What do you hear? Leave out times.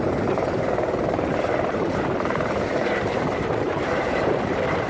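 Airbus H130 helicopter's single turboshaft engine and rotor running at lift-off power as it rises into a low hover close by: a loud, steady rotor and turbine noise with a faint high whine over it.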